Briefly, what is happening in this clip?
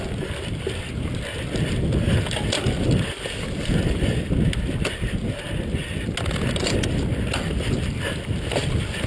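A mountain bike rattling over a rough, bumpy trail, with wind buffeting the rider's camera microphone as a steady low rumble, and a handful of sharp knocks from the bike hitting bumps.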